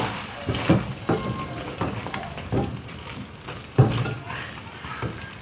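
Wooden spatula stirring thick chicken curry in a stainless steel pot, with short scrapes and knocks against the pot about once a second, the loudest about four seconds in. The curry is being stirred on low heat while it dries down.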